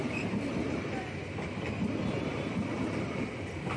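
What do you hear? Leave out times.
Passenger coaches of a train rolling past close by, a steady loud rumble with repeated clatter of the wheels over the rail joints.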